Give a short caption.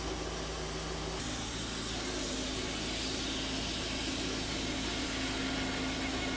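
Wood-Mizer LT28 portable bandsaw mill running, its engine under steady load as the band blade cuts through a wide white pine log.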